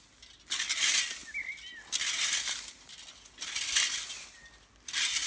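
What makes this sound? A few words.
rake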